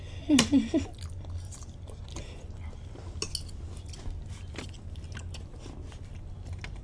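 Metal forks clicking and scraping on plates of spaghetti, with chewing sounds and a short burst of voice about half a second in, over a steady low hum.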